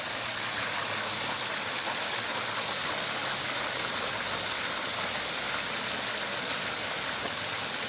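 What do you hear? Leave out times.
Whole turkey frying in a deep pot of hot oil: a steady sizzling hiss of bubbling oil.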